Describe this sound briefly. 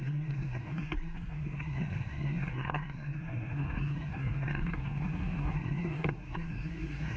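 1996 Sea-Doo GSX 800 personal watercraft at speed, its Rotax 787 two-stroke twin engine running hard under throttle.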